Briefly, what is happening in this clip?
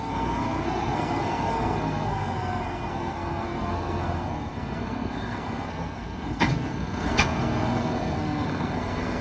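New Holland TD5.90 tractor's diesel engine running steadily as it tows a trolley at low speed, with a wavering whine above the engine note.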